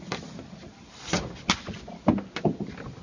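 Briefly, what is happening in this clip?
Hockey stick and pucks on a plastic shooting pad on a wooden deck: a string of sharp clacks, scrapes and knocks as drag shots are taken one after another.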